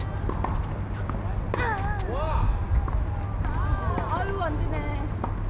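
Tennis balls struck and bouncing on a hard court, a few sharp knocks, the loudest about one and a half seconds in. Players' voices call out over a steady low background rumble.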